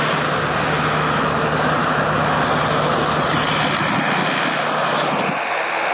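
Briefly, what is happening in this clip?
Yanmar farm tractor running with its rear rotary tiller churning paddy soil: a steady low engine hum under a broad rushing noise.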